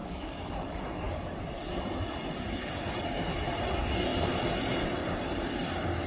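Diesel engine of TasRail DQ class locomotive 2006 hauling a freight train, a steady drone that grows gradually louder as it approaches.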